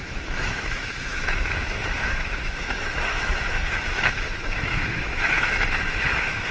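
Skis sliding and carving over packed snow: a continuous hissing scrape that swells as the skier turns, with a short sharp scrape about four seconds in.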